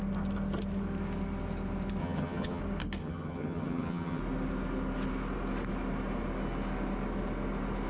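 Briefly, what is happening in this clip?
Flatbed tow truck's engine running steadily at idle, with a long run of sharp metallic clicks and clatter from the wheel straps' ratchets and hooks being released, mostly in the first two-thirds.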